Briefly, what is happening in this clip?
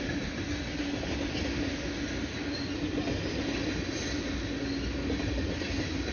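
Freight cars of a long mixed freight train, covered hoppers and tank cars, rolling steadily past. The steel wheels make an even rumble and clatter on the rails, with a steady low hum running through it.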